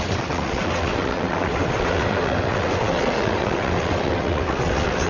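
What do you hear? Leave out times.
Freight train of open-top hopper cars rolling past close by, wheels clicking and rumbling over the rail joints.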